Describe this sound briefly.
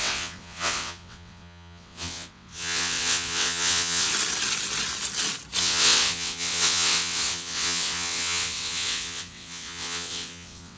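Plastic take-away packaging handled and opened: a clear plastic clamshell box, a plastic cup lid and a plastic bag rustling and crinkling.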